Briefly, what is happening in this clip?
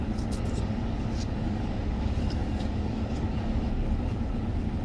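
Salad being eaten with a fork: faint crunching and scattered small clicks over a steady low hum in a car's cabin.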